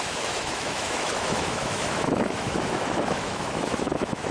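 Wind buffeting the microphone over the rush of water along a sailboat's hull as it moves through ocean swells, with heavier gusts about halfway through and near the end.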